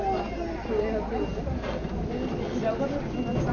Gent, België - Tramway ride into the old city
Tram ride in the heart of the old city of Ghent. The vehicle is crowded. Very difficult to record (I had to do it three times) because of a good amount of infrabass. However, the route is interesting considering that the vehicle has difficulty with tight curves. Journey from Gravensteen to Van Nassaustraat.
Gent, Belgium, 16 February 2019, 18:45